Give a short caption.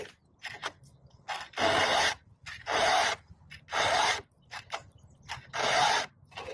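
Round file rasping across chainsaw chain cutters as they are sharpened by hand.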